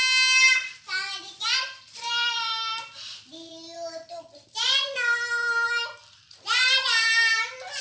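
A young child singing a string of long, high held notes without clear words, several sliding up at the start, with short breaks between them.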